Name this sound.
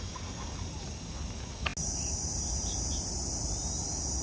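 insects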